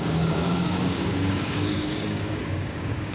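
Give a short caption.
Street traffic, with a car engine running close by.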